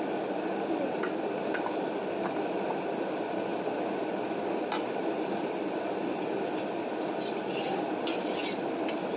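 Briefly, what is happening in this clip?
A steady hiss of background noise.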